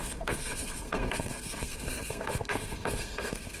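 Chalk writing on a blackboard: a string of short taps and scratches as words are chalked up.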